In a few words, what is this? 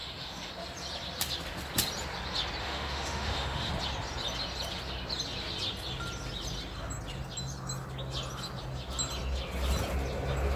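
bird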